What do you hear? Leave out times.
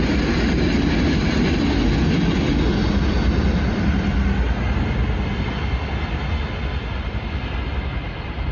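Electric trains on the Brenner railway.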